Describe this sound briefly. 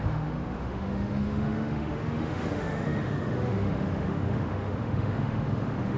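Motorcycle and scooter engines running steadily as the bikes move off.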